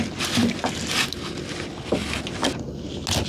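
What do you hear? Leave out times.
Gill net being hauled in by hand over the side of a small boat.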